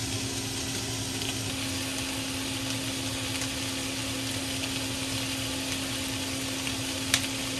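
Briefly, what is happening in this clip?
Food sizzling on an induction hob: a steady frying hiss with a low electrical hum under it and a couple of sharp utensil clicks.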